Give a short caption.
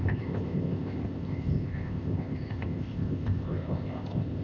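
Steady low rumble of running machinery with a few light clicks and brief squeaks scattered through it.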